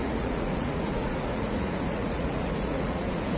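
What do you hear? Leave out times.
Floodwater rushing through a swollen river and over waterfalls, a steady noisy rush of water.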